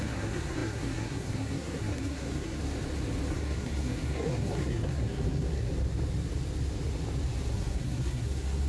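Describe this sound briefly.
Automatic car wash running, heard from inside the car: a loud, steady noise with a low rumble.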